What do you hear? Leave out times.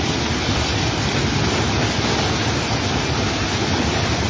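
Water pouring over a weir and waterfall into a river pool: a loud, steady rush with no break.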